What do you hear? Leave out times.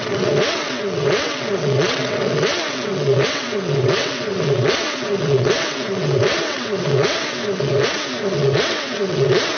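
Honda RC181 500 cc four-cylinder racing engine running on a stand through open megaphone exhausts, its throttle blipped over and over so the revs shoot up and fall away in quick succession.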